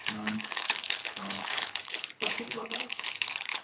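A shiny snack wrapper crinkling and crackling as it is pulled and twisted open by hand, in irregular crackles.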